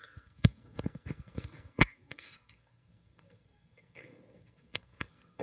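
Irregular thuds and knocks of stomping from the apartment upstairs: two heavy thuds about a second apart near the start with smaller knocks between them, and a few lighter knocks near the end.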